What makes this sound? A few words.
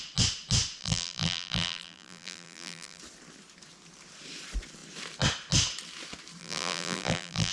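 knocking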